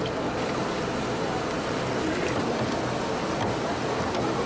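Hot oil sizzling steadily as food deep-fries, with a couple of sharp crackles near the end.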